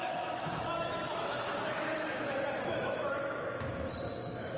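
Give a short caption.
Basketball game sounds in a gym: the ball bouncing on the hardwood court, many short, high sneaker squeaks and players' voices, with the echo of a large hall.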